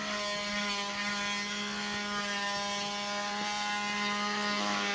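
Portable wet/dry shop vacuum running, its motor giving a steady hum with a constant whine as it sucks out a locker through its hose.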